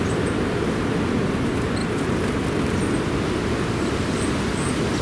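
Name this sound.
birds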